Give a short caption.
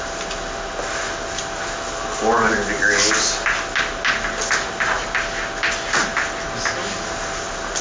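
Chalk writing on a blackboard.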